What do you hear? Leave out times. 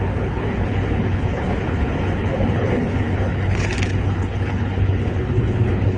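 Toei 5500-series train running at speed, heard from inside the car: a steady rumble of wheels on rail with rain crackling on the car body.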